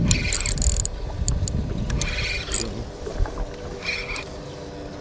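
Handling noise and wind rumble on a chest-mounted camera's microphone as an arm moves right in front of it, loudest at first and dying down toward the end. Three short hissing bursts come about a second and a half apart.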